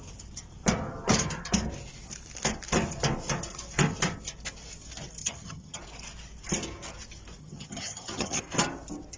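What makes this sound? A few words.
handling noise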